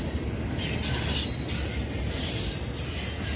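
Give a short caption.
Double-stack intermodal freight train of container well cars rolling past: a loud, steady rumble of wheels on the rails, with short high-pitched wheel squeals several times.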